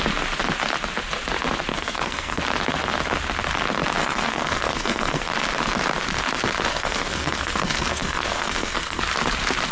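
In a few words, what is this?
rain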